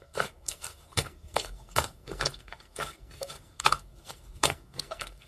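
Slime being squeezed and stretched by hand, giving irregular sticky clicks and small pops, a few each second.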